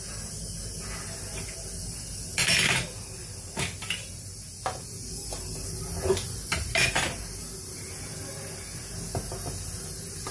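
Kitchen utensils handled on a marble countertop: two sharp clacks, about 2.5 seconds in and again about 6.5 seconds in, with a few lighter knocks between, over quiet room tone.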